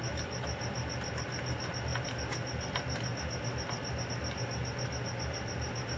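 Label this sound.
chirping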